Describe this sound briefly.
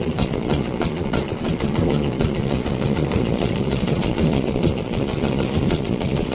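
The small engine of an outrigger fishing boat running steadily, with a fast, even pulse.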